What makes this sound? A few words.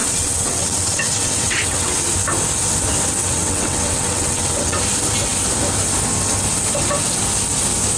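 frying garlic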